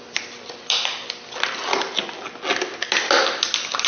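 Steel-backed engine main bearing shells clicking against each other as a stack is handled and separated, with the crinkle of their paper wrapping. A scatter of light, sharp clicks, the strongest about a second in and again around three seconds in.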